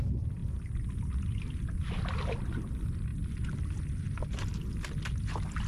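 Wind rumbling on the microphone, with splashes and drips of water near the end as a crab dip net is lifted out of shallow river water.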